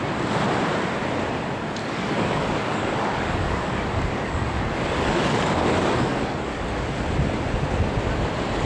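Rough sea surf washing up the beach in repeated surges, the loudest wave about five and a half seconds in, with wind buffeting the microphone.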